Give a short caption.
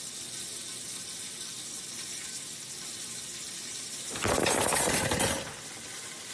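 Frying pan sizzling faintly and steadily on the stove.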